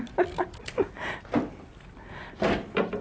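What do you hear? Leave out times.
Handling noise from flower stems being moved about in an arrangement on a table: a string of short knocks, clicks and rustles.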